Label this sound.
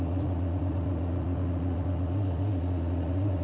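road roller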